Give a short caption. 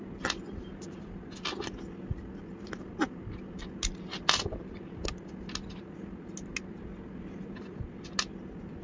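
Small plastic Lego bricks clicking and snapping together as they are pressed into place by hand: irregular short clicks and light scrapes, some sharper than others, over a faint steady hum.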